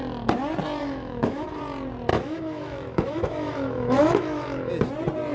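Car engine revved hard over and over, about once a second, the pitch climbing and dropping each time with a sharp crack at each peak.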